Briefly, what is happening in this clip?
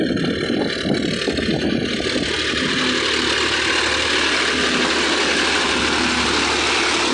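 John Deere 5042D tractor's three-cylinder diesel engine running as it drags a tined cultivator through a flooded paddy field for puddling, with the churning of water and mud.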